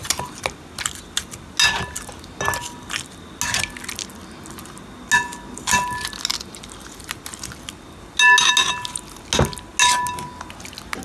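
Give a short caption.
Raw pork chops being mixed by hand in marinade in a cut-glass bowl: wet squishing of the meat, with irregular sharp clinks as the chops knock against the glass, many ringing briefly.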